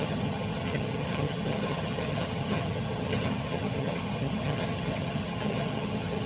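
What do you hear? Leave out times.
A steady mechanical drone with a low hum, like a running fan or extractor, with a few faint clinks of a metal fork and spoon against a stainless steel pot in the later part.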